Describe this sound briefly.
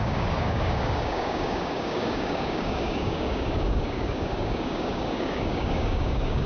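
Wind buffeting the microphone over the steady wash of surf, the gusts rising and easing.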